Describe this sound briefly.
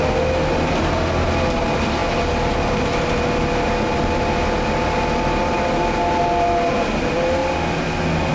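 Scania K320UB city bus with a ZF Ecolife automatic gearbox heard from inside the passenger saloon while driving: a steady low drone from the drivetrain.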